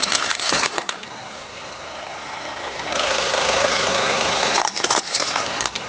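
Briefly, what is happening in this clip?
A car engine idling while a tyre rolls onto hard plastic toys and crushes them, with clusters of sharp cracking and snapping plastic, several times over.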